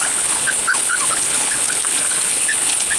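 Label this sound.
puppy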